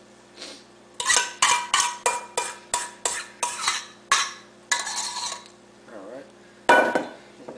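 A metal spoon scraping the last chocolate pudding out of a stainless steel mixing bowl: a quick run of scrapes and taps, about three a second, with a faint metallic ring from the bowl. One louder clank comes near the end.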